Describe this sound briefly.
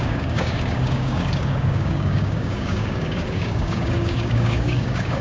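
Tap water running into a stainless-steel sink and splashing over hands being rinsed under it, with a low steady hum underneath.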